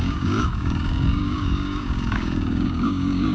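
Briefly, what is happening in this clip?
Dirt bike engine heard from the rider's own bike, revving up and dropping back in repeated bursts as it climbs over rocks, with clatter from the bike jolting over the rocky ground.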